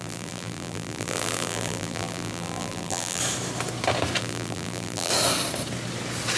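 Pencil scratching on sketchbook paper as it traces around the edges of a cardboard template, in four short strokes, with a couple of light taps about three and a half seconds in, over a steady low hum.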